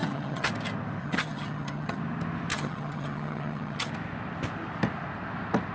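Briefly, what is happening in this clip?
Shovels scraping and chopping into dirt and gravel fill, with many irregular sharp knocks as the fill, mixed with bagged concrete, is packed tight around a wooden post. A steady mechanical hum runs underneath.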